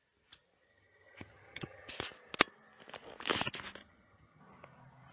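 Handling noise from a camera phone being moved about: near silence for about a second, then rustling and scraping with several sharp clicks, the loudest rustle a little before three and a half seconds in.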